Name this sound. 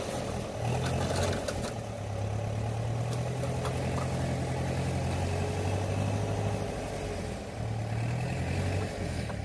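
combine harvester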